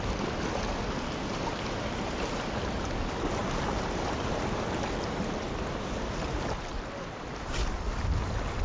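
Small ocean waves washing and lapping against lava rocks, a steady hiss of moving water. Near the end, low rumbling buffets hit the microphone.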